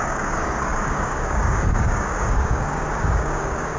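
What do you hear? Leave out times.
Small RC quadcopter's electric motors and propellers buzzing as it flies overhead, growing louder as it comes close, with wind on the microphone.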